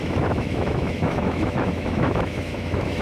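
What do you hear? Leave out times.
Thai diesel railcar in motion, heard from inside a third-class carriage: steady running noise over a low engine hum, with the wheels clattering on the rails.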